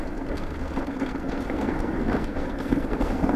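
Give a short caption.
Wind buffeting the microphone and a scooter running along the road: a loud, steady rumble.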